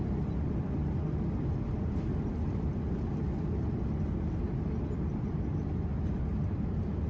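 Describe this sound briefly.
Boeing 787-8 cabin noise during the landing.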